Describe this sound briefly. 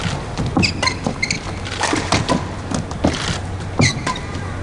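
Badminton rally.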